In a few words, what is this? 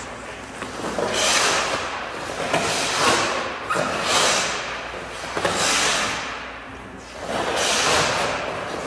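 ice skates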